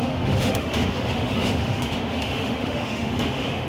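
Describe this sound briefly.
Inside a MAN Lion's City Efficient Hybrid city bus under way.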